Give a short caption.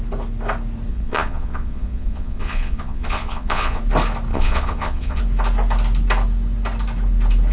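Ratchet wrenches clicking in quick runs as nuts are tightened onto the bolts joining the wooden loft bed's rails to its posts, over a steady low hum.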